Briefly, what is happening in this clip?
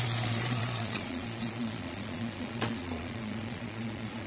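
Electric vegetable-cutting machine running with a steady motor hum as its blades slice green chillies.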